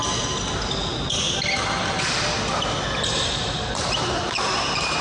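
Badminton rackets striking shuttlecocks, a series of sharp cracks at irregular intervals, mixed with short high squeaks of sports shoes on the court floor, echoing in a large hall.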